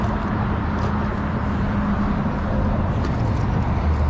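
Steady rumble of road traffic with a low, even hum underneath.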